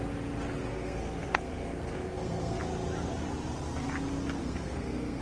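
A car engine running steadily, a low even hum with no change in pitch. There is one sharp click about one and a half seconds in.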